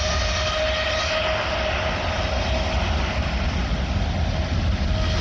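Boeing 787 Dreamliner's twin jet engines at full takeoff power during the takeoff roll: a steady rush of jet noise with one held whine over a deep rumble, growing a little louder near the end.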